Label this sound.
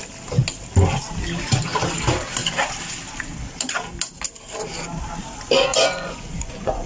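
spoon stirring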